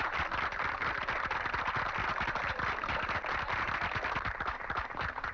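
A crowd applauding: dense, steady clapping.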